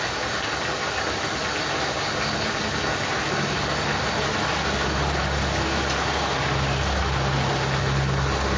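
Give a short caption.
Curry simmering in a wok, a steady quiet hiss.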